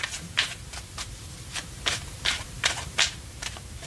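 A tarot deck being shuffled by hand: a quick run of card slaps and flicks, about three or four a second, over a low steady hum.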